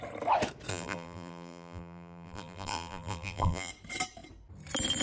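Glassware being handled: a few light clinks and knocks of glass and a jar lid. Near the end, a loud run of clattering clinks as ice cubes drop into a glass mason-jar mug.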